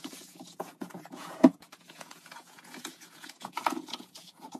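Rustling and crinkling of a sheet of drawer liner being handled and pressed flat into a drawer, with a sharp knock about one and a half seconds in and a smaller one near four seconds.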